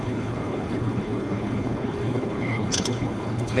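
A smartphone camera's shutter sound, a short sharp click about three seconds in, over a steady low background hum.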